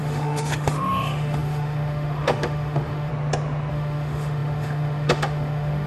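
Light taps and clicks of photographic paper being handled and laid on an enlarging easel, over a steady low hum.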